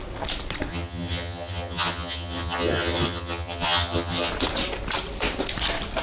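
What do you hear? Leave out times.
Two people chewing and crunching mouthfuls of noodles with raw onion, close to the microphone, with small clicks and scrapes of plastic forks on foil plates and several louder brief noisy bursts.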